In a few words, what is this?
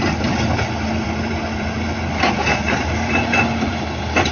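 hydraulic breaker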